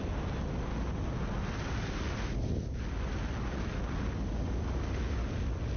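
Wind buffeting a motorcycle-mounted action camera's microphone at road speed: a steady, low rumbling rush that covers the bike's engine and tyre noise.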